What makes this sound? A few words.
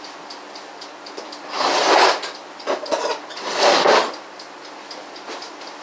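ticking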